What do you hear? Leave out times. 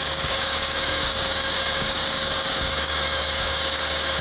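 Electric drill spinning the abrasive wheel of a piston ring filer.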